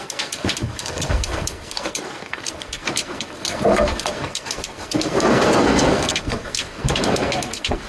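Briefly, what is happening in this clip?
Flint and steel striking: a steel striker scraped repeatedly against the sharp edge of a flint, many quick sharp clicks in irregular runs, to throw sparks onto char cloth held on the flint.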